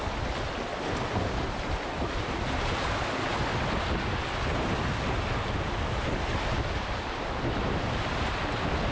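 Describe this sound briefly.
River rapids rushing and churning around a canoe as it runs whitewater, a steady roar of water with wind buffeting the microphone.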